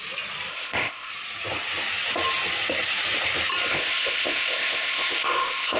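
Vegetables frying in oil in a metal pot, sizzling, while a metal slotted spoon stirs them and clinks against the pot several times. The sizzle grows louder about one and a half seconds in.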